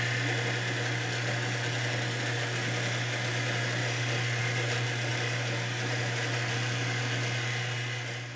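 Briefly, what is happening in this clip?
Sherline benchtop lathe turning maple at 2000 RPM, its motor running with a steady hum.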